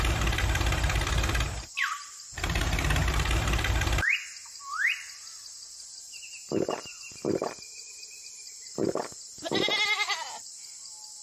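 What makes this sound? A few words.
engine, animal calls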